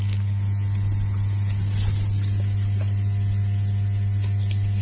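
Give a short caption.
Steady low electrical hum with a row of fainter steady overtones, unchanging throughout.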